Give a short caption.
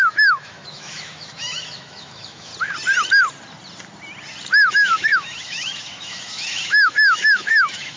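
Alexandrine parakeet calling loudly at close range.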